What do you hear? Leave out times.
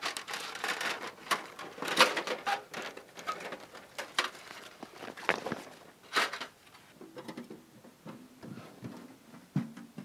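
Rustling of a nylon carry bag and irregular clinks and clatters of a FireHiking folding titanium wood stove's thin metal panels as it is taken out of the bag and unfolded.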